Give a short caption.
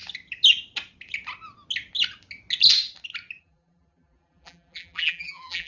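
Male budgerigar warbling.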